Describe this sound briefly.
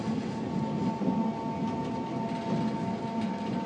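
A streetcar running, heard from inside the car.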